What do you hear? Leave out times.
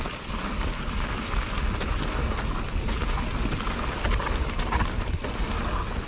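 Mountain bike riding fast down a dirt forest trail: tyres crunching over dirt, stones and dry leaves with the bike rattling, under a steady low wind rumble on the microphone.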